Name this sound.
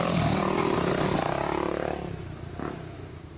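dirt bike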